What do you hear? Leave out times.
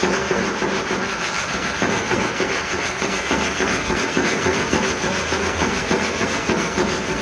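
Sandpaper on a small hand sanding block rubbed quickly back and forth over cured body putty on a car body panel, shaping and flattening a filled repair.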